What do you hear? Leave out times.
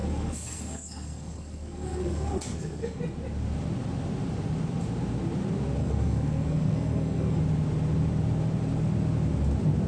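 Interior of a 2012 Gillig Low Floor transit bus.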